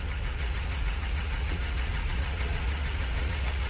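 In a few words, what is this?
car engine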